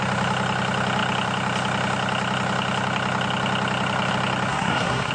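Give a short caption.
A steady hiss with scattered clicks.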